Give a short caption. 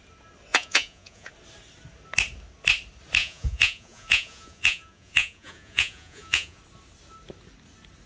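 Finger snaps: three quick pairs.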